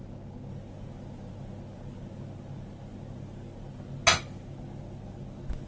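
A metal spoon clinks once, sharply, against a glass plate about halfway through, with a smaller knock a second later, over a steady low hum.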